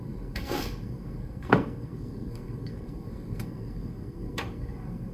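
Light clicks and taps of a small plastic reagent vial and a micropipette being handled, with a brief rustle about half a second in and one sharper click just under two seconds in.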